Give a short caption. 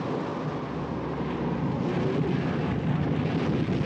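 Film soundtrack of a storm at sea.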